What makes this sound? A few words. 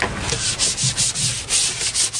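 scraping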